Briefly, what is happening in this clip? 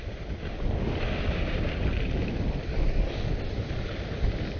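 Wind buffeting the microphone over the hiss of skis sliding on hard, icy snow during a downhill run.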